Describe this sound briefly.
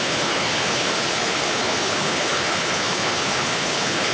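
Steady, loud machine noise from a box-palletizing robot line and its conveyors.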